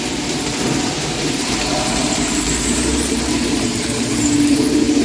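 N-scale model BB304 locomotive with a European-made motor running near full throttle around the layout. Its motor and wheels on the track make a steady whir and rumble that grows a little louder about four and a half seconds in.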